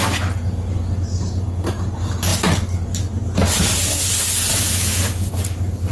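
Knife slicing the packing tape on a cardboard box. There are a few sharp knocks of the box and knife, then one longer scraping slice of about a second and a half, starting about three and a half seconds in.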